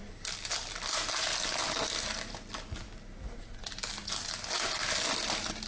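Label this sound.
foil wrapper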